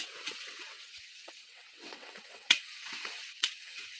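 A curved hand blade striking cassava roots to cut them off their uprooted stem: three sharp chops, the loudest a little past halfway.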